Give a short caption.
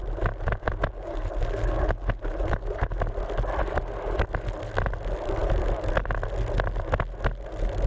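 Mountain bike ridden down a rough dirt trail, heard from a camera mounted on its front fork: a steady rumble of the knobby tyres on dirt and wind on the microphone, with constant small clicks and rattles from the bike shaking over the ground.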